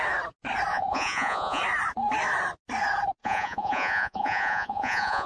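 White-breasted waterhen calling: a loud, unbroken run of repeated 'ruak-ruak' calls, about two a second, cut by several abrupt short silent gaps.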